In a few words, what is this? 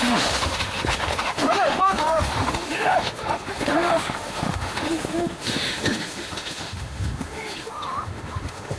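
shouting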